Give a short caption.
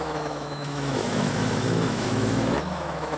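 Electric snow shovel's motor running steadily while its paddle throws snow, the pitch wavering up and down as it works into the snow.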